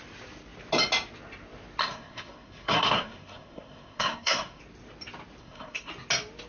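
Forks and spoons clinking and scraping against plates during a meal, in short, irregular strikes about a second apart.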